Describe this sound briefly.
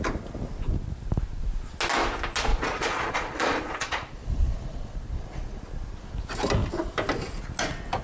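Socket ratchet clicking in short runs as the 10 mm bolts holding a Toyota Corolla hood latch are backed out.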